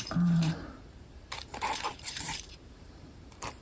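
Light clicks and rustles of small craft objects being picked through and handled on a plate, with a brief low hum about half a second in.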